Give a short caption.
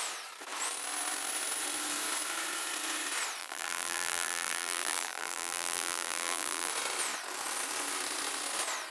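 Electric jigsaw cutting through a flattened PVC pipe.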